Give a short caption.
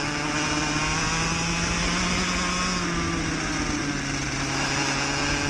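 Cadet kart engine heard from on board, its pitch dropping as the kart slows for corners and climbing again on the straights.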